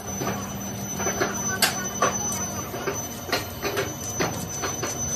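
Irregular light knocks, clicks and scrapes of a small metal hand tool and hands working a sand-casting mould: an iron moulding box with round metal patterns set in black moulding sand. A steady workshop hum runs underneath.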